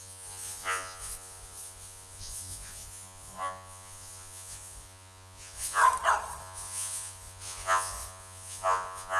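Squirrel dog barking at a tree, treeing, a sign that he thinks a squirrel is up it. About seven short barks, loosely spaced, some in quick pairs, the loudest about five and a half seconds in.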